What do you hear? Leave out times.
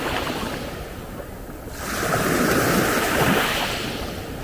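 Small sea waves breaking on the shore.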